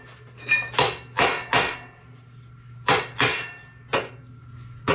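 A series of light hammer taps on a metal engine fan shroud, about eight sharp, ringing knocks in loose groups with a short pause midway, as the shroud is seated onto its locating pins on a two-stroke golf-cart engine.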